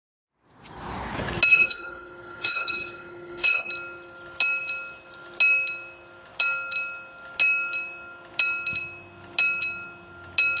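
Railway level-crossing warning bell struck about once a second, eleven strokes in all, each ringing on into the next. A short rising whoosh comes just before the first stroke.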